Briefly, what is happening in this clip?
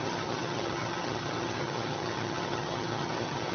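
Walk-in cooler condensing unit running, compressor and condenser fan, while it is being charged with R407F refrigerant: a loud, steady mechanical hum.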